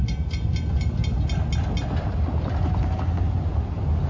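Railroad grade-crossing warning bell ringing rapidly, about five strokes a second, and stopping about two seconds in as the gate arms go up after the train has cleared. A steady low rumble runs under it.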